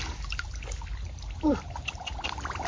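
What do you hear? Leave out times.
Bare feet and hands in shallow muddy water, splashing and sloshing in short irregular bursts, with a steady low rumble underneath.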